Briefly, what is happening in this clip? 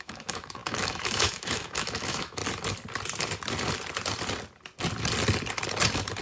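Plastic squishy packaging bag crinkling and crackling as it is folded and pressed to seal it shut.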